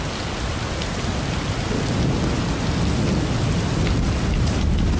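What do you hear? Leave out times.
Heavy rain falling steadily.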